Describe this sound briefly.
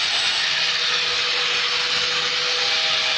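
Stramm 500-watt angle grinder with a 115 mm disc switched on and running free with no load.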